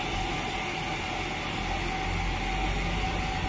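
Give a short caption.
Handheld hair dryer running steadily, a rushing of air with a faint steady whine, blowing onto a wet kitten's fur to dry it after a bath.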